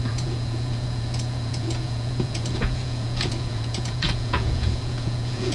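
Scattered computer mouse and keyboard clicks, about a dozen irregular taps with the loudest about four seconds in, over a steady low hum.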